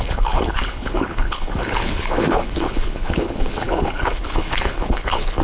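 Close-up chewing and mouth smacking of a person eating boiled dumplings, heard as an irregular run of short clicks and smacks several times a second.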